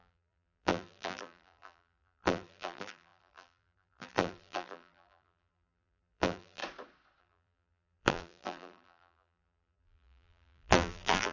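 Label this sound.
gunshot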